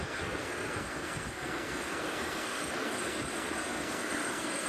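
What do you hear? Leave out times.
Pahl Taurus two-stage gas turbine and five-blade main rotor of a scale RC Mi-24 helicopter in flight, a steady high turbine whine over the rotor noise.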